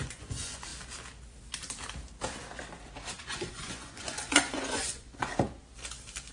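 Sealed trading-card packs in shiny wrappers rustling and crinkling as they are handled, taken out of a cardboard mega box and stacked, with light taps and clicks; the loudest crinkle comes about four seconds in.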